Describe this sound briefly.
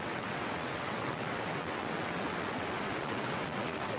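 Sea surf breaking on a sandy beach.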